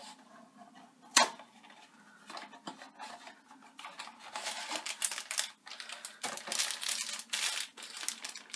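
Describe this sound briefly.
Small cardboard figure box and its plastic packaging being opened by hand.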